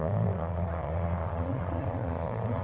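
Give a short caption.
Several Grumman TBM Avengers' Wright R-2600 radial engines running together during a ground run-up, a loud, steady, deep sound of many engines at once with fast even pulsing from the cylinders firing.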